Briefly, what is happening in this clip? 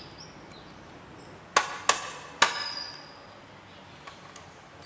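Scattered sharp clicks and knocks of small hard objects being handled and set down by hand, with birds chirping in the background.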